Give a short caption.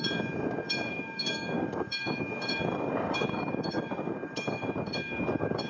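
Level-crossing warning bell of AŽD 71 crossing signals ringing in steady, evenly spaced strokes.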